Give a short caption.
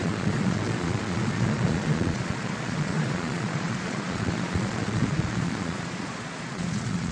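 Heavy rain pouring steadily.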